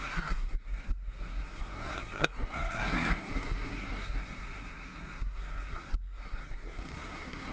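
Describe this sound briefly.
Onboard sound of a Honda CRF 250 four-stroke motocross bike racing, its engine revs climbing and dropping again and again as the rider works the throttle and gears, with wind rush on the microphone.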